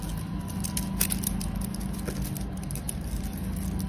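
Light, irregular clicks and chinks of tangled costume jewellery, metal chains and beads, being picked apart by hand.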